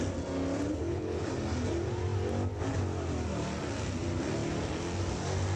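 Drag-racing car engines revving hard and accelerating away from the starting line, rising in pitch, with a brief drop in the sound just under three seconds in.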